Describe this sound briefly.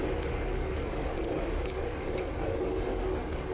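A person chewing close to a clip-on microphone, eating long beans in spicy salad and fermented pork sausage, with scattered small wet mouth clicks. A steady background hum runs underneath.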